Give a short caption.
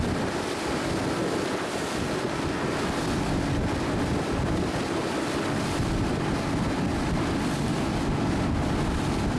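Speedboat under way: a steady engine hum mixed with wind buffeting the microphone and water rushing past the hull.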